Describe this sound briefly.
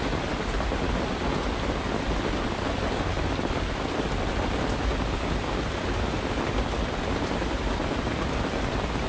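Steady rain falling, heard from under a camping tarp.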